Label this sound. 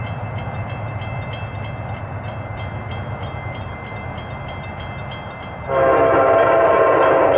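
train horn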